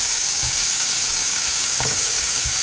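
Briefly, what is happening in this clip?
Prawns frying in hot oil in a kadai: a loud, steady sizzle, with a few light knocks against the pan.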